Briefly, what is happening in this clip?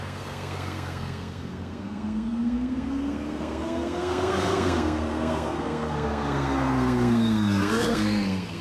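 Ferrari 488 Spider's twin-turbo V8 through an aftermarket IPE exhaust, driving past on a city street.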